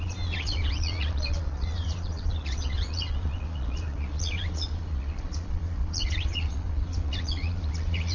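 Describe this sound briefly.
Several songbirds singing in a dawn chorus: many short, high chirps and trills overlapping, over a steady low rumble, with a faint hum that comes and goes.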